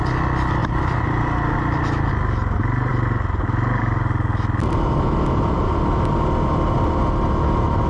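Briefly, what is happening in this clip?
CFMoto CForce 600 ATV's single-cylinder engine running steadily under way.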